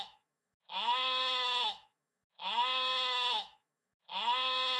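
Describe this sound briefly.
Sheep bleating.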